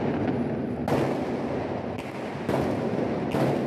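Aerial fireworks going off close by: about four sharp bangs roughly a second apart, over a continuous crackle. The sound drops out for an instant at the very start.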